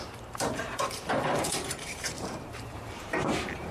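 Light metal clinks and scrapes on the smoker's wire cooking grate as a rack of baby back ribs is lifted off: a few scattered short clicks and knocks.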